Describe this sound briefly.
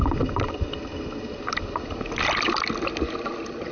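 Water splashing and sloshing around a kayak as it rolls up.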